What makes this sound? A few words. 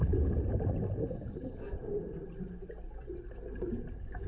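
water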